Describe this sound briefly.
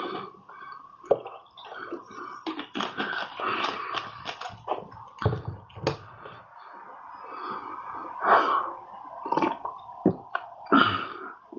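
Small clicks and mouth noises of a person tasting a soft drink: sips, swallows and lip smacks.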